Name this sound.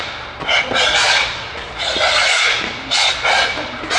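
breathing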